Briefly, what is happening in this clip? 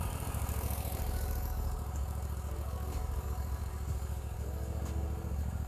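Scag Turf Tiger II zero-turn mower's V-twin engine running steadily while the mower stands still.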